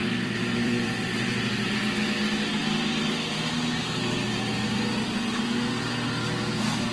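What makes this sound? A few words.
engine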